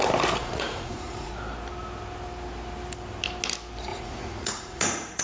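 Scattered light metal clicks and knocks from a new wheel bearing and steel sockets being handled on a Suzuki GS150 front hub, with a rustle near the start and the sharpest knocks in the second half, over a faint steady hum.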